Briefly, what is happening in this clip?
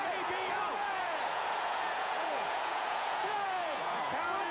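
Arena crowd cheering and yelling at a knockdown, many voices shouting at once in a steady, loud roar.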